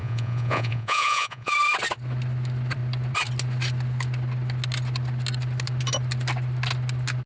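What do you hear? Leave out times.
Scattered light metallic clicks and clinks of hand tools (pliers and a wrench) working at a clutch slave cylinder on a transmission bell housing, over a steady low hum.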